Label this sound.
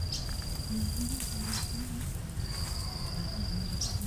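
insect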